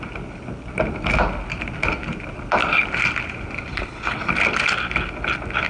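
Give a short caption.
Keys jangling and a key being worked in an apartment door lock.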